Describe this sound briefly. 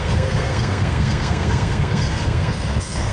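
Steel hopper cars of a long coal train rolling past on the rails: a steady heavy rumble and clatter of wheels over the track.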